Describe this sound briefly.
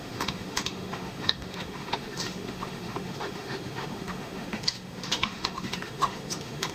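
Eating sounds: chewing and mouth noises with many short clicks and smacks at an uneven pace, over a steady low hum.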